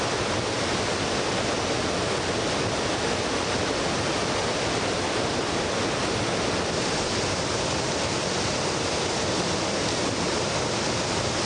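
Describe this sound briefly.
Small waterfall pouring into a rock pool: a steady, unbroken rush of water.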